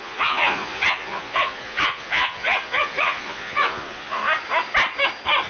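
Shiba Inu barking and yipping in a rapid string of short, sharp barks, about three a second.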